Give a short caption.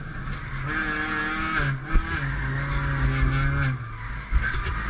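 A rally car's engine heard from inside the cabin, revving up and falling back again and again as it accelerates, shifts gear and slows for corners, with tyres squealing at times and several sharp knocks.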